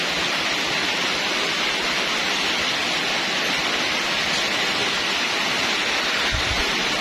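Steady grinding hiss of a small handheld rotary tool reaming out the inside of a motorcycle intake manifold.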